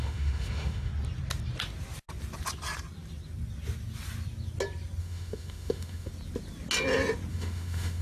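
A metal ladle clinks a few times against a steel cooking pot holding water, with two short scraping, splashing noises near the end, over a steady low rumble.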